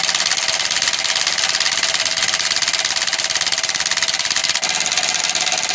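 Ryobi One+ 18 V cordless impact wrench hammering on a car wheel nut in its first speed (180 Nm): a rapid, steady rattle of impacts with a momentary break about five seconds in. The nut does not break loose.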